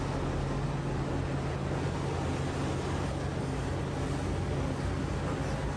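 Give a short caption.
CAT 6015B hydraulic mining excavator's Cat C27 diesel engine running steadily under load with a constant low drone, as the machine swings a loaded bucket over a dump truck.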